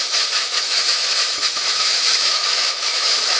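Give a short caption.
Water jetting up out of a street storm-drain grate and splashing back onto the pavement, a steady hissing spray. The drain is overflowing, forced back up by typhoon flood water.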